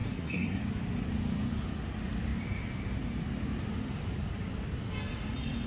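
Steady outdoor city ambience: a constant low hum of road traffic, with a thin steady high-pitched tone over it throughout.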